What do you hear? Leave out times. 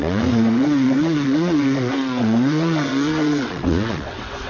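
Enduro dirt bike engine revving up and down in repeated throttle blips while riding slowly over rocks and roots.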